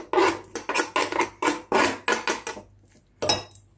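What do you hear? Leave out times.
Knife blade scraping grated cucumber off a plastic cutting board into a bowl.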